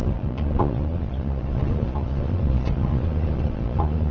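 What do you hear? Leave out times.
Semi-truck heard from inside the cab at highway speed: a steady low engine hum and road noise, with scattered light ticks throughout.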